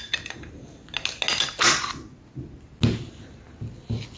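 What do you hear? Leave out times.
Metal ice cream scoop clinking against a glass bowl as ice cream is scooped in: a sharp clink.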